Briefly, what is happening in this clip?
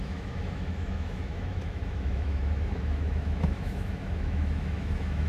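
A procession of tractors driving past on a road, their engines running steadily.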